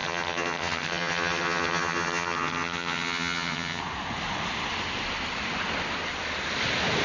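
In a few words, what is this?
wind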